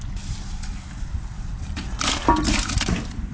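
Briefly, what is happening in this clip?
Handfuls of green chillies, tomatoes, mint leaves and onions dropped into a pot of water with goat trotters, plopping and splashing.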